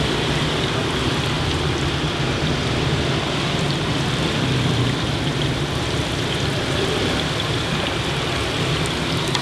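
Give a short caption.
Battered banana pieces deep-frying in a large pot of hot oil: a steady, even sizzle, with a low steady rumble underneath.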